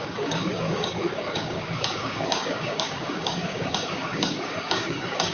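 A steady run of sharp, even knocks, about two a second and a dozen in all, starting about half a second in, over a constant background hiss.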